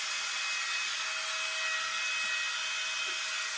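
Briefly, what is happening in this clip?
John Frieda Salon Style 1.5-inch hot air brush running.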